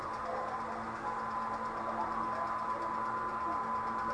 Wavre, Belgique - Near the amusement park
Near the amusement park called Walibi, you can hear the children playing loudly.